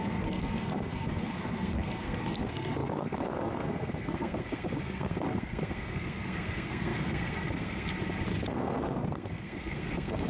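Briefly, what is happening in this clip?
Wind rushing over a bike-mounted camera's microphone as a road bike on Zipp 404 carbon wheels and 23 mm Continental tyres rolls fast over asphalt, with frequent small rattles and knocks from the bike over the road surface.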